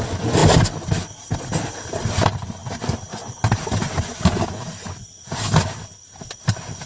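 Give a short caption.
A camping sleeping mat being unrolled and laid out by hand: irregular rustling, scraping and handling noises following one another with short pauses.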